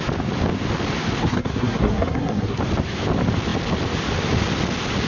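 Strong tropical-storm wind buffeting the microphone in uneven gusts, over heavy surf breaking along the beach.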